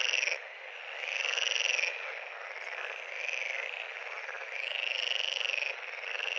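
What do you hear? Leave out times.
A chorus of many frogs calling at a pond: a dense, continuous mass of calls.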